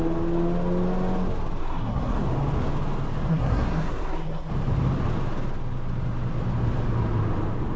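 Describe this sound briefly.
Turbocharged 2.0-litre four-cylinder engine of a heavily tuned Mk7 Golf GTI, accelerating hard: its pitch climbs in several pulls through the gears, with a short sharp crack at three of the changes.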